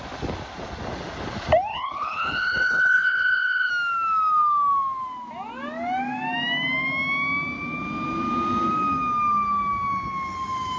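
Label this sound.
fire truck siren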